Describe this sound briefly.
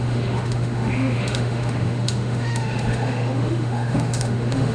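Dining-room background: a steady low hum under the faint murmur of other diners' voices, with a few small sharp clicks scattered through it.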